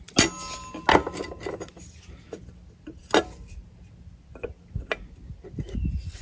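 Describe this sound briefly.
Ball-peen hammer striking a steel punch set in an oil pump cover's bolt hole, on a steel plate. Four sharp metallic clangs that ring briefly, spread over the stretch, with a few lighter taps between them.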